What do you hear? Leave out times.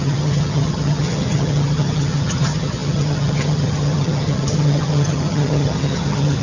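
Steady low motor rumble, like a running vehicle engine or road traffic, with a few faint clicks.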